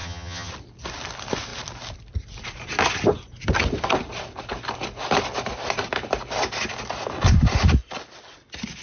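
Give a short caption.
Clear plastic packaging sleeves rustling and crinkling as they are handled, in irregular spells with short pauses.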